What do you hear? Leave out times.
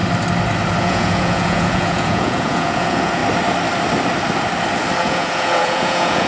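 Massey Ferguson tractors running under load with a JF FCT 850 trailed forage harvester chopping grass and blowing it into a silage trailer.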